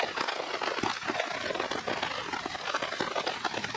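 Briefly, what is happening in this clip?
Wood campfire crackling, with many sharp pops and snaps, over a steady hiss of falling rain.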